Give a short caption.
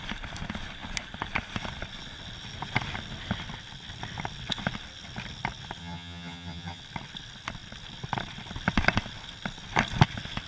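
Mountain bike rattling and clattering over a rough, stony gravel trail on a fast descent, tyres crunching on the loose rock, with a steady rumble of wind on the microphone.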